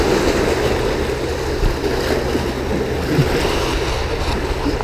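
Steady wind and waves, with a few faint clicks near the end.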